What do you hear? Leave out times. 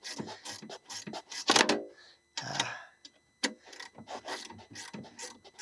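Ratcheting box-end wrench clicking rapidly and evenly as it turns out the lower bolt of a window regulator.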